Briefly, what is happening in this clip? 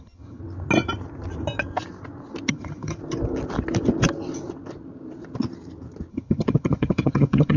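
Loose stones knocking and clinking against each other as they are lifted and moved by hand, in many sharp separate clacks with a short ring.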